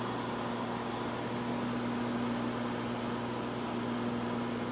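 Steady drone of the Cessna 414 Chancellor's twin piston engines and propellers heard inside the cockpit in flight, a constant low hum under a rushing noise.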